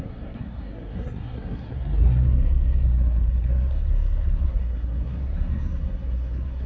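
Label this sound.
car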